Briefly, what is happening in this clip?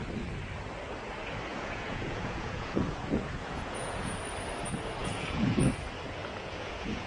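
Sea surf washing over rocks, with wind buffeting the microphone in low rumbling gusts.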